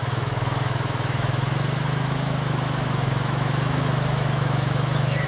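Three-wheeler (ATC) engine running steadily as the machine is ridden through a shallow river, with water splashing; the engine note gets a little louder about a second in.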